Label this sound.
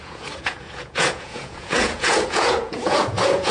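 box cutter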